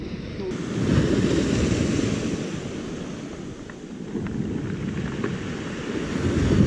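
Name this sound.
surf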